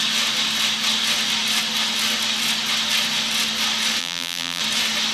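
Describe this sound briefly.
Giesen drum coffee roaster running: a steady hum and whir of the machine, with pale, early-stage beans tumbling in the rotating drum.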